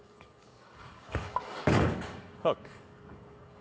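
A Black Hammer urethane bowling ball is released and lands on the wooden lane: a small knock, then a loud thud about two seconds in, followed by the ball rolling quietly down the lane. The pins start crashing right at the end.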